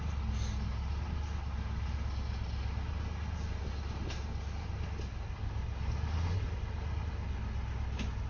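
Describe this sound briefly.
KAMAZ truck's diesel engine running hard under load as the truck churns through deep mud.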